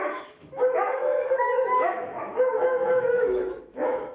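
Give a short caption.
German Shepherd whining and howling in excited greeting: a string of long, drawn-out high whines, one after another with short breaks.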